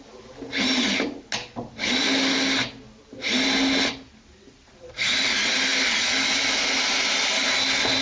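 Cordless drill working into a wooden chair frame: three short bursts of the motor, then one long steady run that stops near the end.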